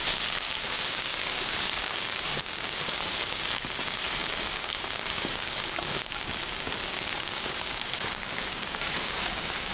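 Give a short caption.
Heavy rain drumming on a camping tarp.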